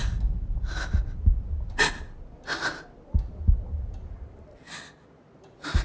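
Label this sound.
breathing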